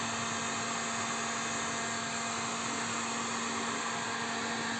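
Electric heat gun running steadily, its fan blowing hot air with a constant low hum, used to heat a seized fastener on a mixer tap to free it.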